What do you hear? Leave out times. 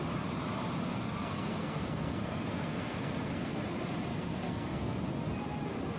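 Sea surf breaking and washing up a beach: a steady, continuous rush of waves, strongest in the low range, with wind rumbling on the microphone.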